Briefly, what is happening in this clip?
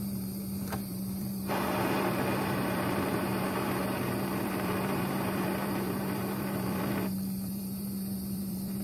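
Propane hand torch burning with a steady hiss over a steady hum.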